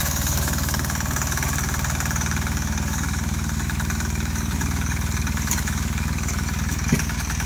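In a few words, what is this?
tractor engine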